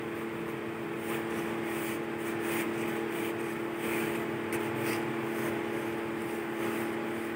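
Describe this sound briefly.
Pencil scratching across paper in short, irregular sketching strokes, over a steady low hum.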